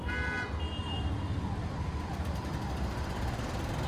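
Steady road traffic noise from trucks, buses and cars, with a siren sounding over it, its pitch falling in a sweep about once a second. Near the start a vehicle horn honks twice, briefly.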